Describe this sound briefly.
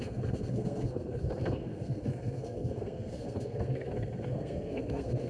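Luge cart rolling down a concrete track: a steady rumble of its wheels on the concrete, with an occasional sharp knock as the cart jolts.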